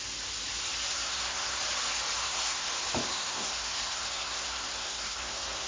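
Tomatoes and vegetables sizzling steadily in a hot stainless steel skillet while a wooden spoon stirs them. There are two light knocks a little after two and a half seconds in.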